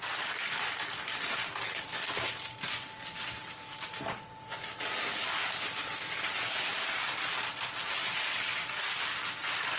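Baking paper rustling and crinkling as it is laid over a ball of sablé breton dough and pressed flat by hand, with many small sharp crackles.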